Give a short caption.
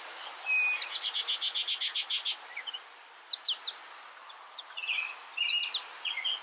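A songbird singing in short, varied phrases separated by brief pauses, many of them rapid trills of repeated notes.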